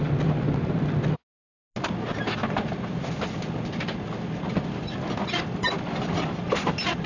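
Convection oven's fan running with a steady hum, stopping abruptly about one and a half seconds in. After a half-second gap come light clicks and taps of plastic cups being handled on a kitchen scale over a steady background hum, busiest near the end.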